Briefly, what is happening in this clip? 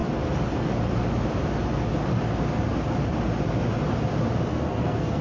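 Keisei 3500-series commuter train heard from inside the car: a steady low rumble with no change in pitch.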